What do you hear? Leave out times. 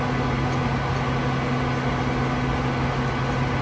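Steady whir of a running desktop PC's cooling fans and power supply, with a constant low hum under it.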